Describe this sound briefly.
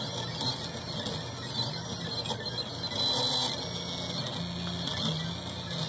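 AxiDraw MiniKit pen plotter's stepper motors whining as the pen carriage draws curved strokes, the pitch rising and falling in arcs with each stroke. A few short clicks are heard along the way.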